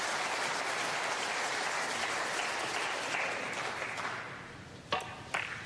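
Snooker audience applauding, dying away about three and a half seconds in; two brief sharp sounds follow near the end.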